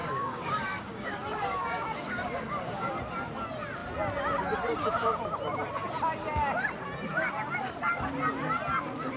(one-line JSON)
{"title": "Smochowice, Poznan, at Kierskie lake - beach", "date": "2013-07-21 16:17:00", "description": "people relaxing on a small beach enjoying their time at lake in a scorching sun.", "latitude": "52.44", "longitude": "16.80", "altitude": "77", "timezone": "Europe/Warsaw"}